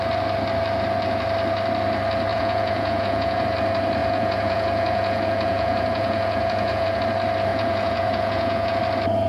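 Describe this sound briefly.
Metal lathe running steadily with a constant whine over a low hum.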